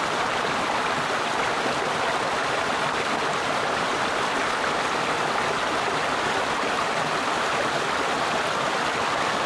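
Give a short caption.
Small rain-swollen woodland creek rushing over rock-ledge cascades: a steady, even rush of falling and running water.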